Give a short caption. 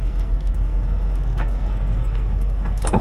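Steady low rumble of the party boat's engine, with light metal clinks and rattles of fishing tackle being handled, including jigs in a bucket.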